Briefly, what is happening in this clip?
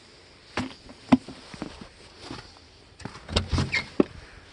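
Footsteps in snow with scattered knocks and clunks.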